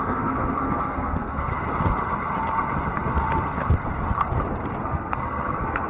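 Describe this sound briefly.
Fat-tire electric bike riding on pavement: a steady whine that comes and goes over the constant rumble of the tires, with a few small clicks from bumps.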